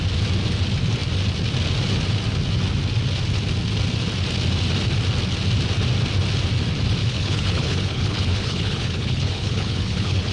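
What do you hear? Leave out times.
Torrential rain falling hard and steadily on a car's roof and windscreen, heard inside the cabin, over a steady low rumble of the car's engine and tyres on the wet road.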